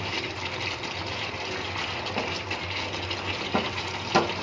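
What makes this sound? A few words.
simmering curry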